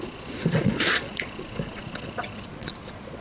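Close-miked chewing and mouth sounds of a man eating, the loudest burst about half a second in, with a few sharp clicks of a plastic fork in a foam bowl.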